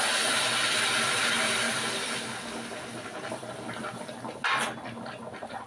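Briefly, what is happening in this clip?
Metal utensils clinking against pots.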